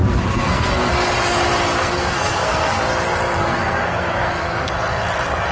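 Radio-controlled 40-size Cub model plane in flight, its O.S. four-stroke engine and propeller droning steadily.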